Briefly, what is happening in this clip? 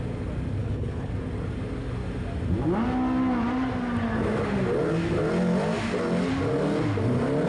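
Race-prepared Opel saloon engines revving hard at a hill-climb start.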